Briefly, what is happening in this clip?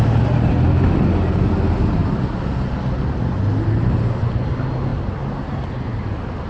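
Road traffic passing along the highway: a steady tyre-and-road hiss.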